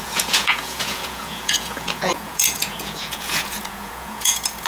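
Scattered light clicks and clinks of chopsticks against a plastic food container and a ceramic bowl, as watermelon pieces are picked out and served.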